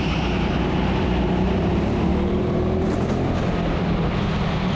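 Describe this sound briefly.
Racing go-kart engine running hard through a lap, a steady buzzing note that wavers a little with the throttle.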